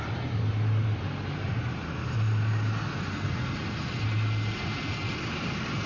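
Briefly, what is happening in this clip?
Turbine engine of a 1/5-scale F-16 RC jet running at takeoff power, its high whine rising as the jet accelerates.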